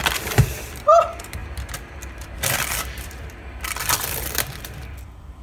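Clear plastic film being peeled and torn off a ready-meal tray in three separate rips, with one short, sharp clink about a second in.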